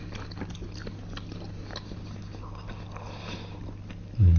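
Close-miked chewing of crisp, flaky croissant: a run of small crunching clicks and mouth sounds, with a short low voiced sound near the end.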